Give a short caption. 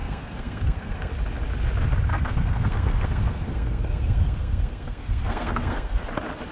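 Wind buffeting an action camera's microphone during a fast mountain-bike descent, with mountain-bike tyres rolling over a dirt trail.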